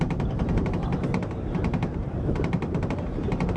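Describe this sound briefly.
City bus driving, heard from the driver's cab.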